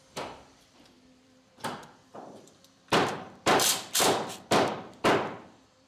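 Sharp knocks on steel garage door track: a few lighter ones, then five loud ones about half a second apart, each ringing briefly, as the curved track joint is adjusted into line.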